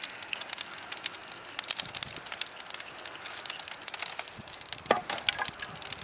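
Old wooden furniture burning in a large open fire, crackling steadily with many sharp pops and snaps over a hiss of flame.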